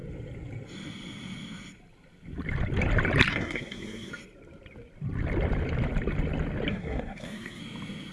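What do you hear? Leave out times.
A diver breathing underwater through a regulator.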